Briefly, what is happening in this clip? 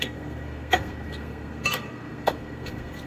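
Scattered sharp metal clinks and taps as brake pad hardware clips are worked onto the front caliper bracket of a 2015 Subaru Legacy with a small tool and gloved fingers. A steady low hum runs beneath.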